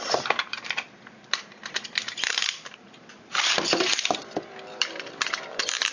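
Plastic clicks and clatters as a Beyblade is handled and loaded, then a loud burst as it is launched into a plastic BB-10 stadium. The top then spins with a steady whirring hum, and near the end a second loud launch burst cuts in.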